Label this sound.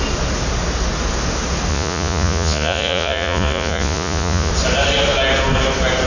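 voice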